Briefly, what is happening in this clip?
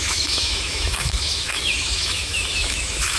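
Forest birds chirping, many short high calls overlapping throughout, over a steady low rumble.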